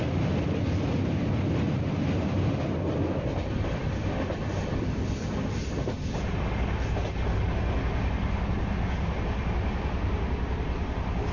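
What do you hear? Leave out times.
Jan Shatabdi Express train with LHB coaches running on the track, a steady rumble of wheels on the rails.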